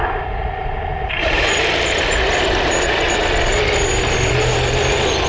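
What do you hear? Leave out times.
Radio-controlled scale model Sherman tank running.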